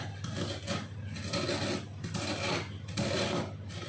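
Wooden rolling pin pressing and rolling over brittle ghee-roasted edible gum (gond) on a marble board, crushing the crisp pieces in repeated strokes, about two a second.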